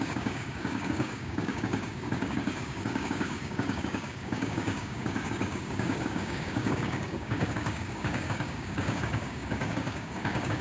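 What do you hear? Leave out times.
Goods train wagons rolling past, loud, their wheels clattering over the rail joints in a steady, evenly spaced clickety-clack.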